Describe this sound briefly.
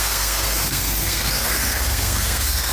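Self-serve car wash pressure-washer wand spraying a steady high-pressure jet onto a car roof, blasting off snow and ice, with a loud continuous hiss of spray and a low hum underneath.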